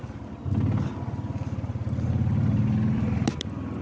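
Small petrol engine of a golf cart running as the cart drives over the grass, with a steady pulsing hum that gets louder about three-quarters of a second in. A sharp click comes about three and a half seconds in.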